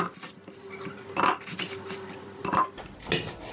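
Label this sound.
blender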